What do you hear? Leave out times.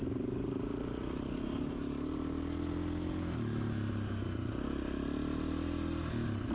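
Off-road motorcycle engine running while riding a dirt trail.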